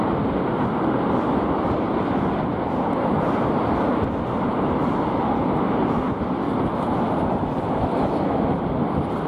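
Strong wind buffeting the microphone: loud, steady noise, with road traffic mixed in underneath.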